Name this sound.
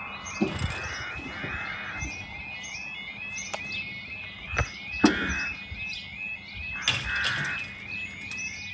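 crossing alarm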